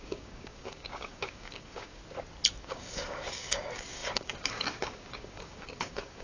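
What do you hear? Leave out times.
Close-miked eating: a person chewing mouthfuls of rice and braised saury with kimchi, with many small wet mouth clicks throughout.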